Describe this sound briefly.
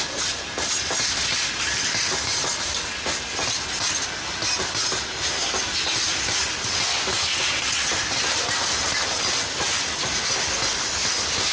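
Freight train's open gondola wagons rolling past close by: a steady loud rumble with a continual clatter of wheels over rail joints.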